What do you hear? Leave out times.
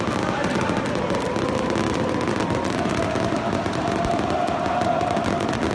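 Fireworks crackling and popping in rapid, continuous volleys, with a large stadium crowd singing in unison underneath.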